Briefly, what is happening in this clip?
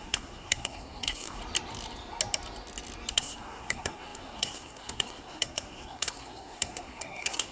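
Socket wrench clicking in short, irregular runs of sharp clicks as the main bearing cap bolts of a Cummins ISL engine block are worked down during their torque sequence.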